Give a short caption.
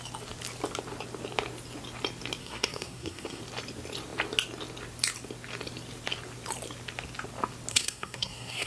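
Close-miked chewing of soft, cheese-covered chili fries: a steady run of irregular wet mouth clicks and smacks.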